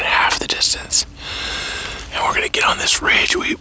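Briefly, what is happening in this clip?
A man whispering close to the microphone, in short phrases with pauses, over a steady low rumble.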